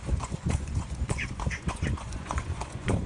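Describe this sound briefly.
A harnessed horse's hooves clip-clopping on a paved street as it pulls a carriage. The strikes come in a quick irregular rhythm over a steady low rumble.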